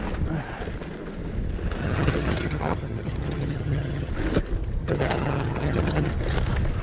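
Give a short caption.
Mountain bike descending a dirt trail: wind buffeting the microphone, with the tyres on loose dirt and the bike rattling over bumps, and several short louder scrapes along the way.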